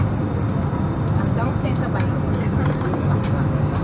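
Steady low hum inside an Airbus A320 cabin at the gate, the aircraft's ventilation and systems running with a faint steady tone over the rumble. Passengers' voices murmur indistinctly underneath.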